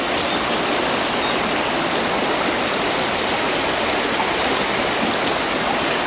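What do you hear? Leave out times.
Small woodland river flowing steadily, its water rushing and babbling over stones and shallow riffles.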